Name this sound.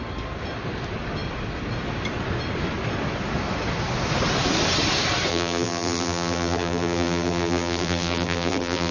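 steam train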